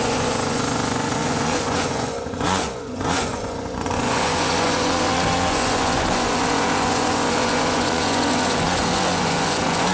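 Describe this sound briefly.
Small motorbike engine under way on a test ride after an adjustment.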